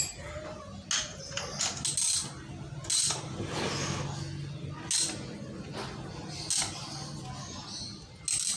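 Scattered metallic clicks and clinks, about eight over ten seconds, as a Peugeot 406 starter motor and a screwdriver are handled and worked together, with a short rustle around the middle.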